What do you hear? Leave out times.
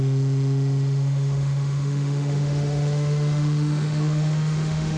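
Race car engine running hard at a steady high pitch, heard from inside the stripped, caged cockpit, with the driver briefly easing off the throttle several times.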